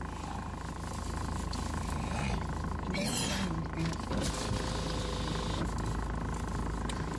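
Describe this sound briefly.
Steady low hum of a car cabin.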